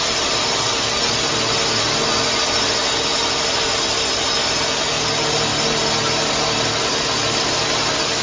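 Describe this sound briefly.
Steady hiss with a constant high whine and fainter steady hum beneath, unchanging throughout; no blasts or shots are heard.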